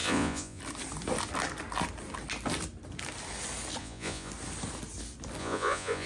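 Cardboard shipping box being handled: flaps bent back and the box pushed and turned, giving scattered crackles and rustles of cardboard and the plastic-wrapped packets inside, loudest right at the start.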